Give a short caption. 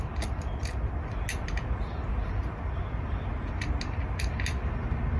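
Cat eating from a bowl: a string of irregular small clicks from its chewing and licking.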